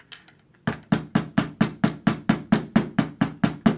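Nylon hammer striking a sterling silver wire clasp on a bench block in quick, even blows, about four to five a second, starting about a second in. The rapid tapping work-hardens the wire without flattening it.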